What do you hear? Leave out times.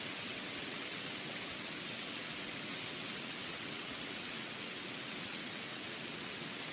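Waterfall: water pouring over a stone weir and falling into a rock gorge pool, a loud, steady rushing hiss.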